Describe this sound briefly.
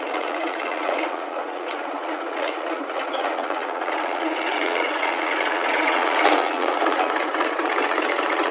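Diesel engines of a Massey Ferguson 7250 DI tractor and a JCB backhoe loader running steadily.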